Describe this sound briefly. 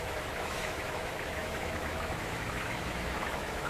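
Hot oil sizzling and bubbling steadily around a whole suckling pig deep-frying in a large wok, with oil ladled over the skin; a few sharp pops stand out.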